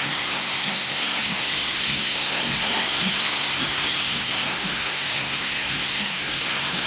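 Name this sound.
steam locomotive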